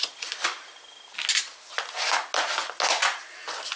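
Folded card stock being handled and slid across a paper grid mat: a series of short, papery scrapes and rustles, about half a dozen in all.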